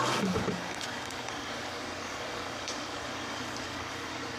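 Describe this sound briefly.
Handling noise from a cut-open compressor on a bench: scattered light clicks and knocks.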